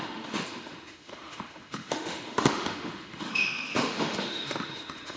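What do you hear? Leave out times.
Tennis ball bounced several times on an indoor hard court before a serve.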